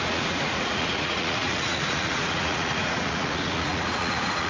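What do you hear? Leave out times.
Steady hum of city street traffic, with distant vehicles passing.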